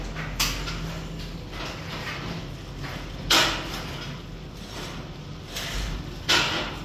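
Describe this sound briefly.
Paint roller on an extension pole rolling paint across a ceiling: a rough, sticky hiss.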